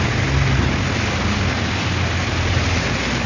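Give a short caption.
Steady rain falling on the street and pavement, an even hiss, with a low hum of road traffic underneath.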